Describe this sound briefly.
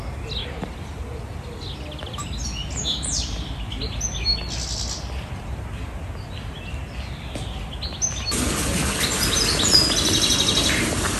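Outdoor ambience with small birds chirping throughout.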